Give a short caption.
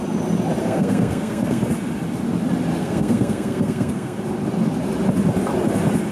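An electric-hauled passenger train rolls past close by. The wheels click and knock over rail joints, with some wheel squeal.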